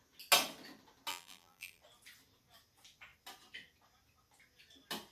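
Close-up eating noises at a meal of boiled octopus: a run of short, irregular clicks and smacks, about two or three a second, with a louder, longer one about half a second in.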